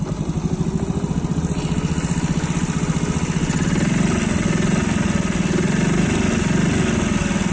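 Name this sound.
motorcycle engine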